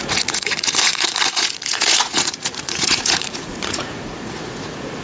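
Crinkling of an Upper Deck hockey card pack's foil wrapper along with cards being handled: irregular crackling for about four seconds, loudest around the middle, then it dies down.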